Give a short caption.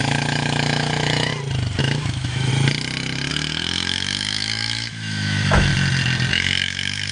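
Yamaha TT-R50 dirt bike's 50cc single-cylinder four-stroke engine running as the bike rides away and circles. Its pitch rises and falls again and again as the throttle opens and eases off.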